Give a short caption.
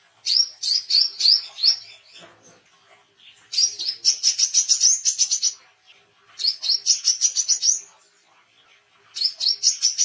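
Male brown-throated sunbird (wiceh) singing.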